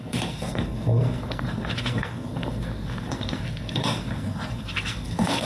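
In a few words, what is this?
spoon stirring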